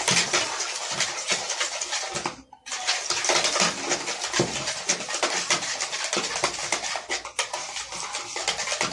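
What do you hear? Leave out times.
Small wire hand whisk beating eggs and water in a plastic bowl: rapid clicking and scraping of the wires against the bowl.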